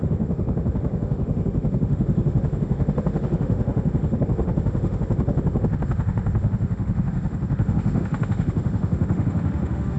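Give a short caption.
Boeing CH-47 Chinook tandem-rotor helicopter running at full rotor speed.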